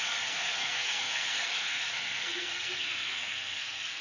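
Hot water poured into semolina roasted golden in ghee in an iron kadhai, hissing and sizzling hard as it hits the hot fat; the hiss eases off gradually. This is the water being added to the roasted suji when making sooji halwa.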